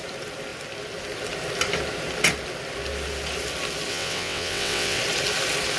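Sliced onions frying in oil in a pan, a steady sizzle that grows gradually louder as mint leaves are stirred in with a wooden spatula. There are two sharp knocks of the spatula against the pan at about one and a half and two seconds in, and a faint steady hum underneath.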